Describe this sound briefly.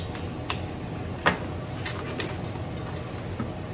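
Chef's knife slicing a bitter melon on a plastic cutting board: irregular knife taps and clicks against the board, a few sharper ones standing out, over a steady low background noise.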